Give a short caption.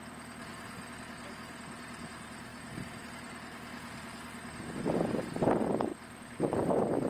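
JCB skid-steer loader's diesel engine idling steadily.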